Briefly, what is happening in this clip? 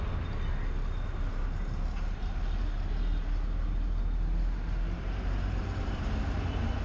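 Steady low rumble of a bus's diesel engine and road noise heard from inside the moving bus.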